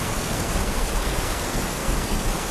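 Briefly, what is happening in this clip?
Heavy rain falling steadily, with rolls of thunder.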